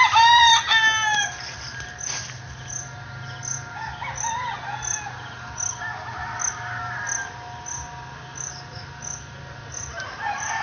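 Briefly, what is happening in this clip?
Roosters crowing again and again across the farmyard.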